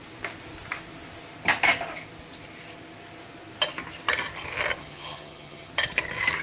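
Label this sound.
stirring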